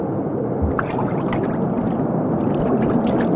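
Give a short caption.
Underwater rushing and gurgling with air bubbles popping.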